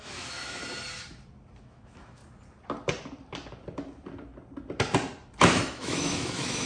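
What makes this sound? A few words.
cordless drill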